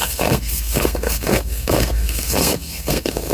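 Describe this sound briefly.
Dry leaf litter and undergrowth rustling and crackling, with irregular sharp snaps and crunches, while a freshly found bamboo shoot is being uncovered.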